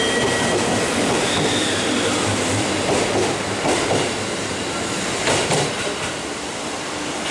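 JR Central 211 series electric multiple unit running past along the platform, its wheels clacking over rail joints with a thin squeal early on. The sound slowly fades as the last car goes by.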